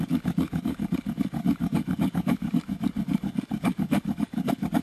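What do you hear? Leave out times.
Bow drill in use.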